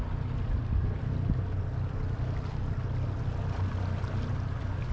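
Yamaha outboard motor idling low and steady on an inflatable boat, with water and wind noise over it.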